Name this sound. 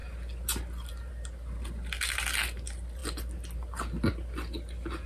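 eating taco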